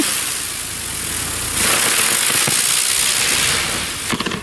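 Klasek Medusa firework rocket hissing as its motor burns. The hiss surges louder about two seconds in, fitting the next stage of its three-stage climb, and a single sharp crack comes near the end.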